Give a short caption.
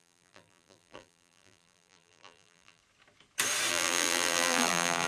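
Power drill driving screws into timber.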